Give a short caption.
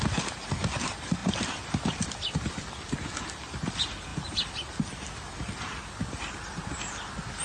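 Hoofbeats of a ridden young horse trotting on soft sand arena footing.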